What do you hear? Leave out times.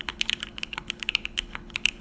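Continuous fast typing on a Geonworks Frog mechanical keyboard with lubed 43 Studio Opblack linear switches on an aluminium plate and CRP R4 keycaps: a dense stream of keystrokes.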